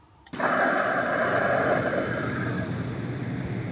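Steady rush of running water from a small stream pouring through a culvert, starting about half a second in.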